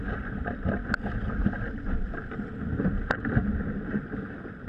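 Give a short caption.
Wind buffeting the microphone and water rushing along the hull of a small racing sailboat sailing heeled over under sail.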